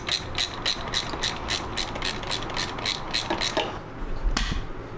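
Hand ratchet clicking steadily, about four clicks a second, stopping a little under four seconds in; a single sharp knock follows near the end.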